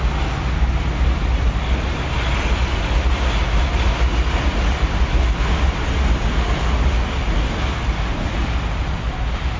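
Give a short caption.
Steady city street traffic noise with a heavy, fluttering low rumble.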